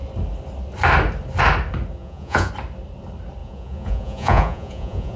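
Kitchen knife chopping carrots on a wooden cutting board: five separate sharp strikes, unevenly spaced.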